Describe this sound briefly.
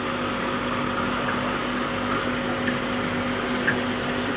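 Steady mechanical hum of aquarium equipment.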